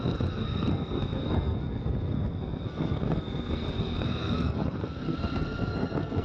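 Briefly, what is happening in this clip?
Motorcycles riding past through an underpass, one engine's pitch rising and falling several times as it pulls away through the gears.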